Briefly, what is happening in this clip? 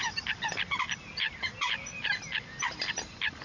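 Eurasian coots calling.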